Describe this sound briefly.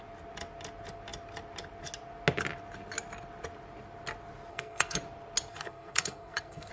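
Small metallic clicks and clinks of a hand tool working the blade-clamp bolts and blade of a Makita 1125 planer's cutter head, with a few louder knocks as parts are handled and set down. A faint steady hum runs underneath.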